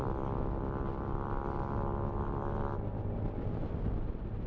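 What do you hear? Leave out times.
Benelli VLX 150 single-cylinder motorcycle being ridden at steady highway speed: a constant engine drone over steady wind and road noise.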